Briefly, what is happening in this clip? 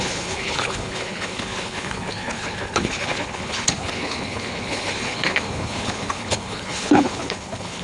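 Fishing tackle being handled: scattered sharp clicks from the reel and rod as the line is wound in and the rod is set down.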